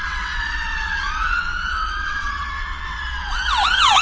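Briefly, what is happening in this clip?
Several ambulance sirens sounding at once, their slow wails rising and falling over one another.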